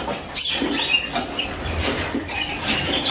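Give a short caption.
Young mealy (common) redpolls in show cages hopping and fluttering about.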